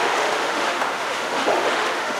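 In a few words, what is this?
background noise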